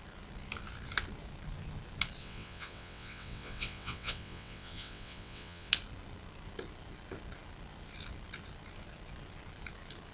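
Origami paper crackling as fingers crease and press its folds: a scatter of faint, irregular sharp crinkles and clicks.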